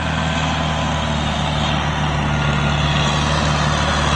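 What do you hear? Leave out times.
Diesel farm tractor engine running under load as the tractor drives through deep mud.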